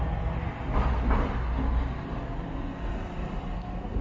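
Hong Kong double-decker electric tram running along its track: a steady low rumble and hum of the car, with a brief rattle about a second in.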